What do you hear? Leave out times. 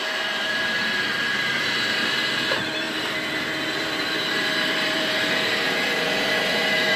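iRobot Roomba 675 robot vacuum running on carpet: a steady whir of the vacuum motor and brushes with a few held whining tones.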